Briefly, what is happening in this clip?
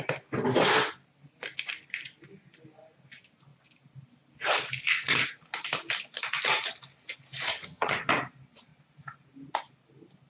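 Handling noise as a box of trading cards is unpacked: plastic wrapping crinkling and rustling, mixed with small clicks and knocks of cardboard and a tin box. It comes in irregular bursts.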